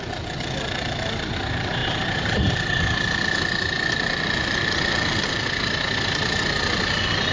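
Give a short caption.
A vehicle engine running steadily.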